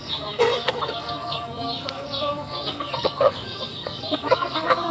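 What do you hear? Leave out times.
Flock of chickens clucking and calling as they feed, over a constant fast, high ticking.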